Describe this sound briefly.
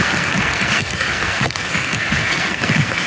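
Steady rush of rain and runoff water running into a roadside slot drain, with irregular splashes and gurgles as a gloved hand works in the water-filled channel to clear the clog.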